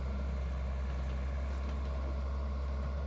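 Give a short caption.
HD 900 V crawler excavator's diesel engine running steadily as it digs riverbank mud, with a few short sharp knocks along the way.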